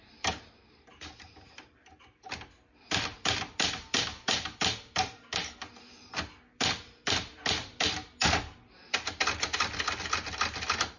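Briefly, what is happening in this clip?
Royal portable manual typewriter being typed on: a few scattered key strikes.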